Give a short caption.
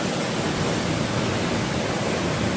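Waterfall plunging down a rock face into a pool: a steady, loud rush of falling water.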